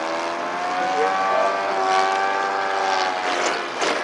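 Radio-controlled aerobatic model plane's motor and propeller running steadily overhead, the pitch rising a little and then easing back down during a manoeuvre.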